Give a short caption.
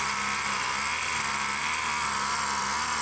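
Honeybees buzzing around an opened hive as its frames are lifted out: a steady hum whose pitch wavers slightly.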